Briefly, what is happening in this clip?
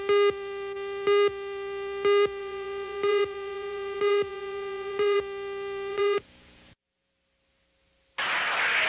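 Video tape leader: a steady test tone over the colour bars.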